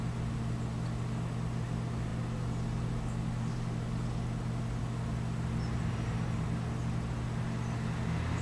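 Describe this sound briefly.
Small birds give short, thin, high call notes, scattered singly and in little runs, over a steady low hum.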